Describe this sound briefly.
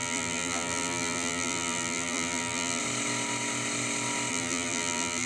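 Sherline mini milling machine running steadily, its 3/8 in end mill cutting 6061 aluminium, with a constant motor whine and a faint regular pulse.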